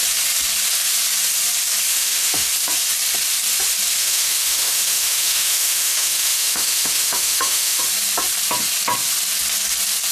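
Sliced onions frying in a wok, stirred with a wooden spatula: a steady sizzling hiss with scattered knocks and scrapes of the spatula against the pan, coming more often in the second half.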